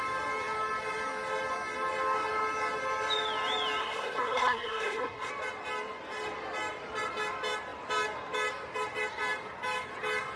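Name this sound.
car horn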